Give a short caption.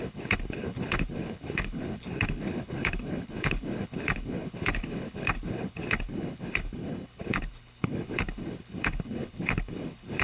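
Wooden model of Bessler's weight-driven wheel turning.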